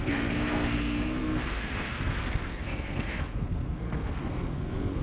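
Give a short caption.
Rally enduro motorcycle engine heard from the rider's own bike, running hard on a loose gravel road. The revs change pitch several times, over a steady rushing noise.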